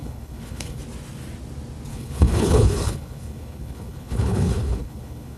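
Three strands of no. 25 embroidery floss being drawn through cotton fabric, making two short scraping pulls: one about two and a half seconds in and another about four and a half seconds in.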